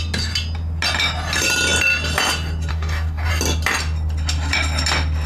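Lengths of aluminum tubing clinking and knocking against each other and against a workbench as they are handled and set down, several of the knocks ringing briefly, over a steady low hum.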